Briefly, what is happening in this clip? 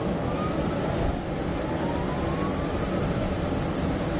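Automatic train wash plant running: water jets spraying and the wash machinery turning make a loud, steady rush.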